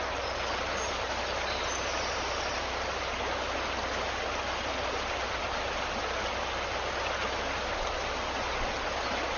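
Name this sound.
stream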